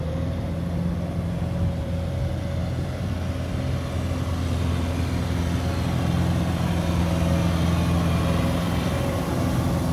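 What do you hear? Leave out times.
Kubota M6040 tractor's diesel engine running steadily under load as it pulls a KRX 183 rotary tiller through flooded paddy mud.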